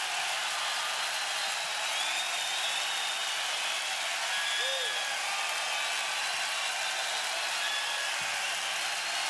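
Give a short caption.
Large concert crowd cheering and whistling, a steady mass of crowd noise with many short whistles and shouts rising and falling throughout.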